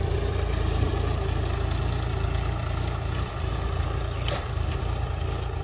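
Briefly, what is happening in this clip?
John Deere tractor's diesel engine running under steady load as it pulls a tillage implement through the soil.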